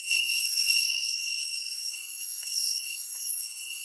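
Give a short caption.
Trim router with a roundover bit cutting along the edges of a wooden box: a steady high-pitched whine that wavers slightly as the bit cuts.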